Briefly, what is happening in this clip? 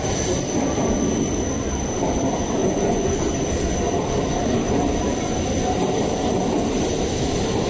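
Coupled E3 series 1000 and E2 series 1000 shinkansen trains rolling slowly past the platform, a steady rumble of wheels on rail.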